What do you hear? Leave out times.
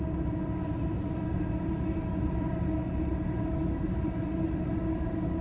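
Dubai Metro train running, heard from inside the carriage: a steady rumble of wheels on the track with a steady electric whine above it.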